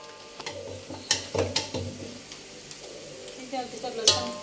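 A metal skimmer spoon stirring chicken in a large aluminium cooking pot: several clinks and scrapes against the pot, the loudest about four seconds in with a short metallic ring, over the sizzle of the chicken frying.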